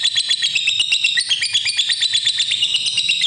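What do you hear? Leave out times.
Lovebird doing a long 'ngekek'.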